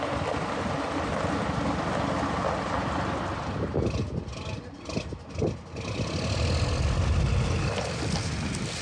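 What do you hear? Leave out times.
Classic diesel buses running and pulling away.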